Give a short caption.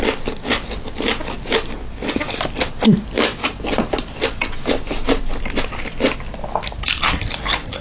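Close-miked eating of a Korean soy-sauce-marinated tiger prawn.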